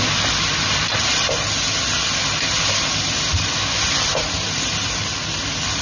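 Vegetable chow mein sizzling in a wok as the egg noodles, cabbage and carrot are tossed and stirred: a steady frying hiss with a few light knocks and scrapes of the utensil on the pan.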